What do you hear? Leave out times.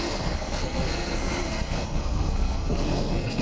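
JR West 115 series electric train heard from inside while running at speed.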